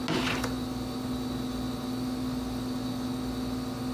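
A steady electrical hum, with metal tongs knocking against a ceramic bowl twice: once just after the start and more loudly near the end.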